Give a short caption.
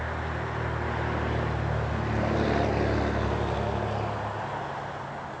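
A road vehicle passing by.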